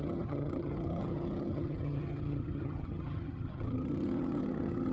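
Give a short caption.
2007 Suzuki RM-Z450's four-stroke single-cylinder engine revving up and easing off over and over as it is ridden hard around a motocross track.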